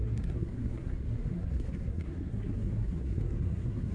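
A Honda NC700X motorcycle under way on the road: a steady low rumble of wind on the microphone, mixed with the bike's engine and tyre noise.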